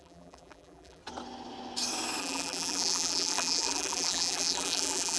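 MagnaCut steel knife blade being ground on a Tormek sharpener's CBN wheel: a low hum starts about a second in, then a loud steady grinding hiss, which cuts off suddenly near the end.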